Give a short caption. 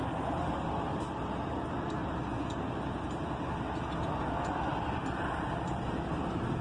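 Road vehicle noise.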